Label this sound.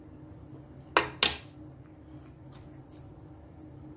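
fork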